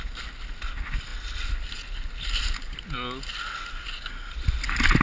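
Low rumble and rustling of clothing and gear on a body-worn action camera's microphone as a fallen skier moves about in the snow. A short grunt comes about two and a half seconds in, and a louder scuffle near the end.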